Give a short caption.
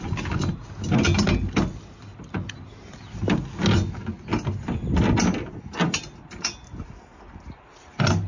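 A metal spare-tire carrier mount being handled and fitted against a van's rear door: irregular clunks, knocks and rattles as it is shifted and pressed into place.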